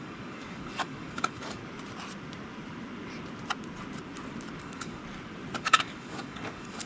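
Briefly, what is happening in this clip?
Small metal spatula scraping and lightly tapping as thick epoxy filler mixed with phenolic microballoons is worked into a seam over packing tape: scattered short clicks and scrapes in a few clusters.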